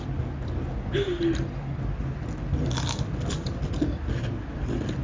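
Crisp crunching of a black ghost-pepper potato chip being bitten and chewed, with clusters of loud crunches about a second in and again around three seconds in.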